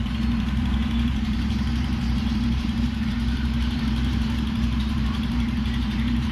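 Engine of the water-pressure horizontal drilling equipment running steadily at an even speed, with a low, unchanging hum.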